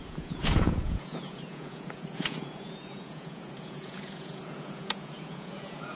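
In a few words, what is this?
insects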